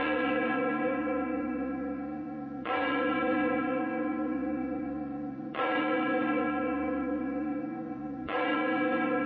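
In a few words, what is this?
bell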